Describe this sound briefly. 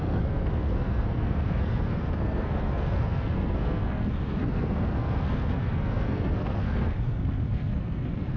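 Vehicle driving on a rough dirt road: a steady, loud low rumble of engine and tyres, mixed with wind noise on the microphone.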